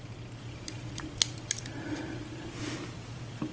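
Small, sharp metal clicks of steel tweezers picking the upper pins out of a euro lock cylinder and setting them down on a pin tray, a few separate clicks mostly in the first half.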